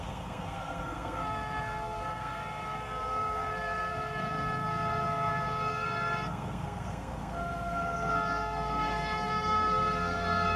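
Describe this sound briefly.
YDM-4 metre-gauge diesel locomotive sounding its multi-tone air horn in two long blasts.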